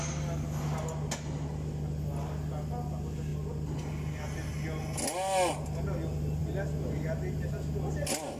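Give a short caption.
Metal hand tools clinking and knocking several times against a steady low hum, with indistinct voices in the background.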